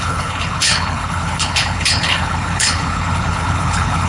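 Metal chain links clinking and rattling several times as a chain and rope are worked around a steel pipe gate, over the steady hum of a diesel tractor engine idling.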